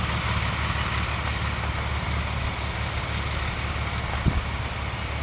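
Socata TB-20 light plane's six-cylinder piston engine running as the aircraft moves along the runway: a steady low drone, with a brief thump about four and a half seconds in.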